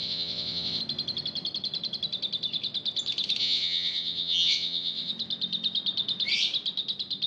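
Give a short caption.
Fischer's lovebird 'ngekek': a long, unbroken chattering trill of rapid, even pulses.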